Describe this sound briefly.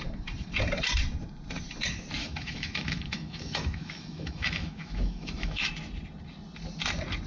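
Irregular clicks, taps and light scrapes of small 3D-printed plastic mast gate parts being handled and pushed into the sail track of a sailboat mast, some taps much louder than others.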